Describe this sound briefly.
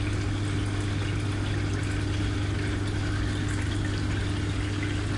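Aquarium filtration running in a betta tank setup: a steady low electric pump hum with water trickling and bubbling throughout.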